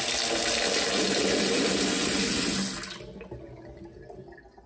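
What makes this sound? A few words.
water tap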